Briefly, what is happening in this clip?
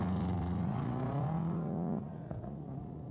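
Traxxas Slash 2WD electric RC truck driving.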